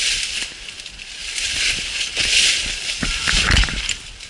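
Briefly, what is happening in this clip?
Brambles and dry leaves rustling and scraping against clothing as a hunter pushes through thick undergrowth, in repeated swells.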